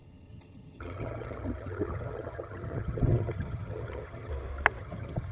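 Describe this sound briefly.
Underwater sound recorded through a camera housing.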